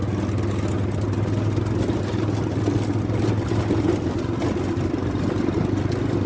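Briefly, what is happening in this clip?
Engine of a CNG auto-rickshaw running steadily as it drives along a dirt track, a constant low hum with no change in pace.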